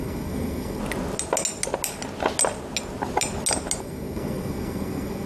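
Chopsticks clinking against the inside of a small ceramic pitcher while stirring wasabi into soy sauce: a quick, irregular run of about a dozen sharp, ringing clinks lasting a few seconds, then stopping.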